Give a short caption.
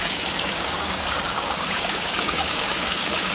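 Small creek trickling and running steadily as it flows under a road.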